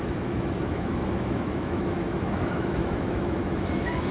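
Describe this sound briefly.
Rapeseed pouring from a tipping grain trailer onto the grate of an intake pit.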